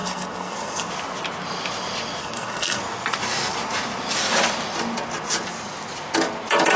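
Battery hold-down strap and buckle being handled and fastened over a battery in a metal box: scattered light clicks, rustles and taps, with a louder rattling clatter about six and a half seconds in.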